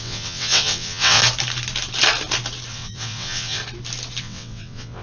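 Baseball trading cards and their foil pack wrapper being handled: a run of crinkling and rustling, with two louder crinkles about a second and a half and one and a half seconds in.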